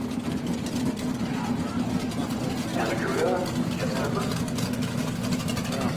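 Steady low rumble of drag-race car engines running at the strip, with brief voices about two and a half seconds in.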